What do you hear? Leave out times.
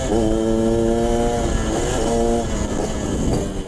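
Yamaha RX-King's two-stroke single-cylinder engine through a B2M racing exhaust, on the road.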